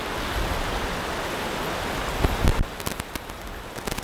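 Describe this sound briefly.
Steady rush of water pouring over a river weir cascade.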